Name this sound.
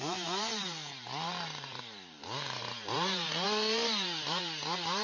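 chainsaw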